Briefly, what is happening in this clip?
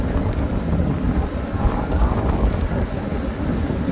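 Wind buffeting the microphone and road rumble while riding an e-bike along a paved road.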